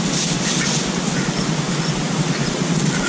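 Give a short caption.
Backyard hens giving occasional soft, short clucks while foraging, over a steady outdoor hiss.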